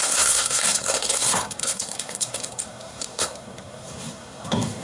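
Clear plastic food bag crinkling as it is handled for about two seconds, then a few scattered light clicks and taps.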